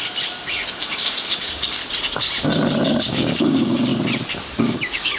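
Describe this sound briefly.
Small birds chirping in many short calls, with insects.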